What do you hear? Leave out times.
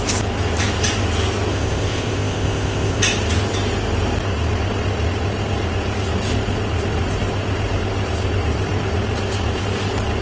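Metal spatula scraping and clicking against a stainless steel frying pan as pancakes are turned, with scattered sharp clinks.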